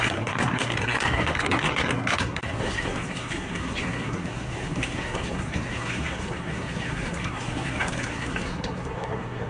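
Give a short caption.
Kitchen tap water running onto shredded cabbage in a metal colander, splashing and draining into the sink, with the leaves rustling as they are handled.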